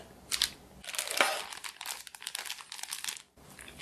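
Plastic piping bag crinkling and rustling as it is handled and filled with batter from a silicone spatula. Two short rustles come first, then a longer, denser crackling stretch that cuts off suddenly near the end.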